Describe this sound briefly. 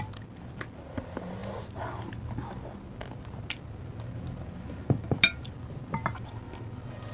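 Eating sounds at a table: chewing and finger-licking, with scattered light clicks of a ladle and hands against a dal bowl and plates.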